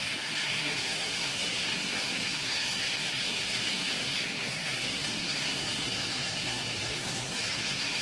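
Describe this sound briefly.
A 2004 Yamaha YZF-R6's inline-four engine running at freeway speed under heavy wind and road rush.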